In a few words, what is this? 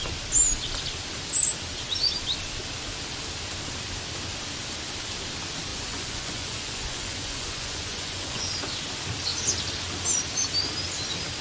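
birds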